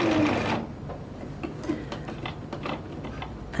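A bernette London 5 sewing machine runs a short burst of straight stitches in place to lock the threads at the end of sewing on a button, with the feed dogs lowered so the fabric does not move. It stops about a second in, leaving only faint ticks.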